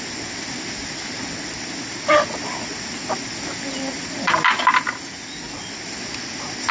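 Chickens clucking in a few short calls, the loudest cluster about four seconds in, over a steady high-pitched drone.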